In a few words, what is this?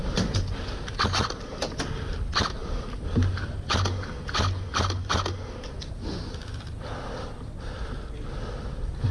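knocks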